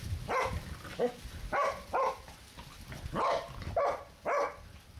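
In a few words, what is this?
dog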